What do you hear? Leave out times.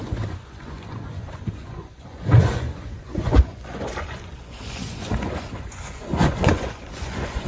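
An African elephant kneeling and shifting her weight in a wet mud wallow: several heavy, squelching thumps of mud.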